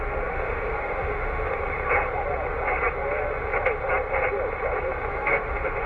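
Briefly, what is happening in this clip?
Receiver audio from a 2 m VHF transceiver in USB mode being tuned up the band.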